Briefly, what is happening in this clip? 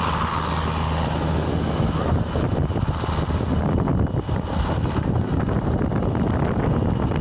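MRH-90 Taipan twin-turboshaft military helicopter flying past overhead and away, its rotors giving a steady low hum over a high turbine whine.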